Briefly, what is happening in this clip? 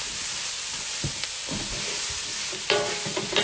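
Vegetables and chicken sizzling in a very hot wok, stirred and tossed with wooden spatulas that scrape and clack against the pan, making it ring briefly several times.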